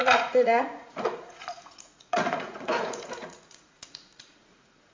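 Cashew nuts sizzling as they hit hot oil in a saucepan: a hiss that starts suddenly about two seconds in and fades away, with a single clack of cookware near the end.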